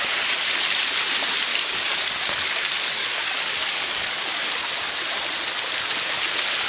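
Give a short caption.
Small waterfall spilling over rock ledges and splashing onto the stones below: a steady rushing hiss of falling water.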